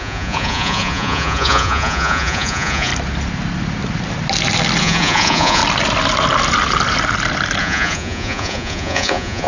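Liquid jelly mix being poured into plastic cups, a faint trickling stream heard in two pours, then a single sharp click about nine seconds in.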